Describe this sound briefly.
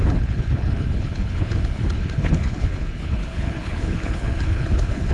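Small off-road vehicle running steadily along a rough grass track, with wind buffeting the microphone and a faint steady whine from the drivetrain.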